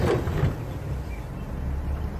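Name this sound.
garage door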